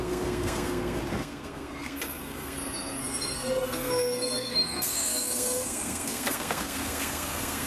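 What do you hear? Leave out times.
Ride heard from inside a city bus: engine rumble with a whine that dips and rises in pitch.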